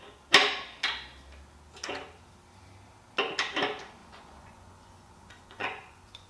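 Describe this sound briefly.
Irregular metallic clinks and taps of an adjustable wrench and the regulator's metal fittings as the regulator valve is unscrewed from a Craftsman air compressor's manifold.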